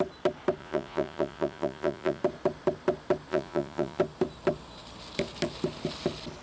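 A flat stone striking dry plant stems on a wooden table, crushing them to loosen the fibres. It makes a quick, even run of knocks at about five a second, then a short pause about four and a half seconds in, then another run of somewhat softer knocks.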